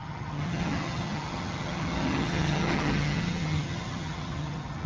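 2004 Nissan Pathfinder's 3.5-litre V6 revved up to about 3,000 rpm, heard from the driver's seat. The pitch climbs over the first few seconds, peaks about three seconds in, then falls back.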